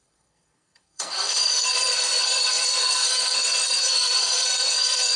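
Starter motor spinning a Porsche 912's air-cooled flat-four with its spark plugs removed: a steady whir with no compression pulses, starting sharply about half a second in and cutting off near the end. The engine is being cranked to build oil pressure before its first start.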